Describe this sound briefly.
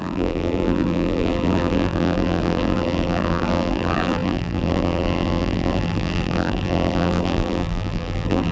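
Dirt bike engine on a trail ride, revving up and easing off over and over as the throttle changes, with scattered knocks and clatter from riding over rough ground.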